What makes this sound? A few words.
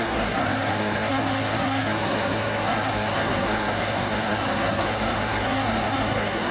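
tractor engine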